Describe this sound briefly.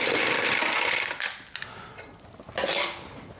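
Ice being scooped from an aluminium ice box, the cubes clattering against the metal and each other in three bursts.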